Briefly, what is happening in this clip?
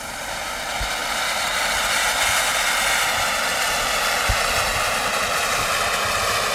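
Funke Silberfontäne, a small Category 1 silver fountain firework, burning.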